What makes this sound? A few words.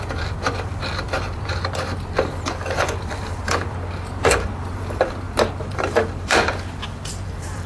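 tin snips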